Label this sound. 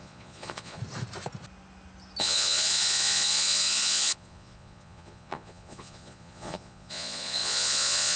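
drill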